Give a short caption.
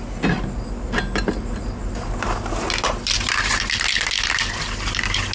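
An aerosol can of Duplicolor truck bed liner.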